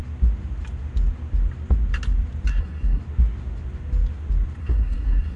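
A loud low rumbling throb that pulses irregularly a couple of times a second. Over it come a few light metallic clicks and clinks from hand tools and parts being handled in an engine bay, the busiest cluster about two seconds in.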